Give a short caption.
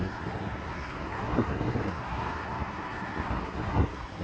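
Cars driving past on a road, tyre and engine noise rising and falling, with wind buffeting the microphone.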